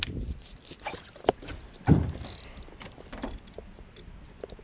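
Handling noise from a baitcasting rod and reel and a small boat while fighting a hooked bass: irregular clicks and knocks, with a louder low thump about two seconds in.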